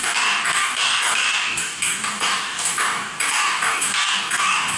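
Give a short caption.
Table tennis rally.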